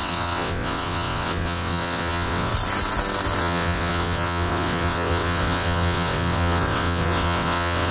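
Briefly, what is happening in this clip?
MIG welder laying a weld bead on a steel gate, a steady crackling sizzle with a few brief stops between welds, over a steady low hum.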